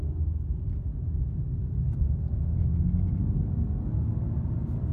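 2015 Dodge Dart's engine and road noise heard from inside the cabin while driving, a steady low rumble. The car is pulling sluggishly with its check engine light on, which the driver puts down to an intake piece being off.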